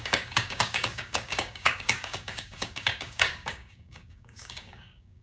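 A deck of tarot cards being shuffled by hand: a rapid run of crisp card snaps for about four seconds, then it stops and goes nearly quiet.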